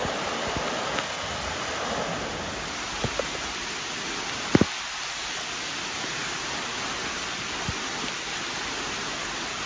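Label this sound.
rain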